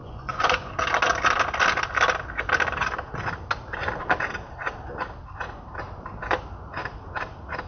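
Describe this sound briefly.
Hand ratchet wrench clicking in quick runs as it loosens the bolts holding the drive axle's heat-shield cover.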